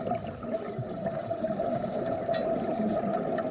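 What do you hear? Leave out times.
Underwater sound on a scuba dive: gurgling of divers' exhaled regulator bubbles over a steady hum, with scattered clicks.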